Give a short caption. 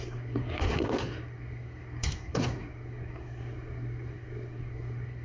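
A few light knocks and clicks.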